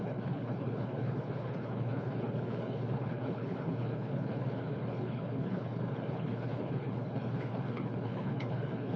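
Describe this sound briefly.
Steady low drone of commercial kitchen ventilation, with a few faint clicks of a metal fork against a plate.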